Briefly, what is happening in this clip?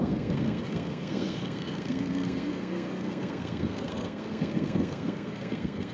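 Roadside traffic noise.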